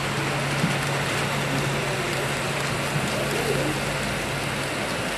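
Model freight train led by Conrail SD50 diesel locomotives running past, a steady low drone that fades about four and a half seconds in as the locomotives pass and the freight cars follow, over a constant hiss.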